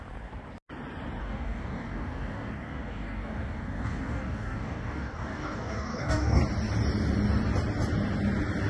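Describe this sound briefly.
Bombardier Flexity 2 light-rail tram running along street-side track.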